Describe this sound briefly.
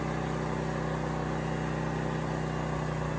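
Small portable generator engine running steadily with an even hum.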